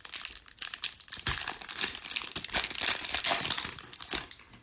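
Foil wrapper of a Panini Prizm Premier League trading card pack being torn open and crinkled by hand: dense crackling that stops about four and a half seconds in.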